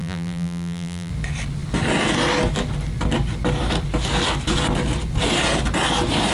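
A wooden stir stick scraping and rubbing against the edge of a trackbox recess as epoxy is worked in. It comes as a string of short, uneven scrapes, starting about one and a half seconds in and stopping shortly before the end.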